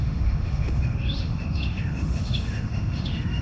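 Birds calling: a run of short repeated chirps, about three a second, with a few longer swooping whistles in the middle, over a steady low rumble.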